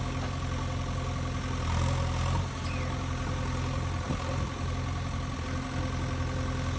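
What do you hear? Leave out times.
A heavy-vehicle engine idling steadily, the engine sound of a backhoe loader.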